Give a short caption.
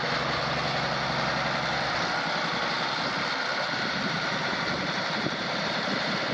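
Deutz BF6L513R six-cylinder air-cooled turbo diesel of a 1989 Deutz Allis 9170 tractor, running steadily at an even level.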